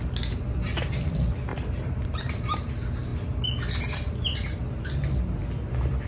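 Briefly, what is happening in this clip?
Capuchin monkeys squeaking: scattered short, high chirps, some falling in pitch.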